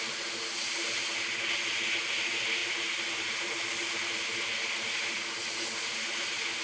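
JBC hot air rework station blowing a steady hiss of hot air while it heats an LCD connector on a MacBook logic board to desolder it.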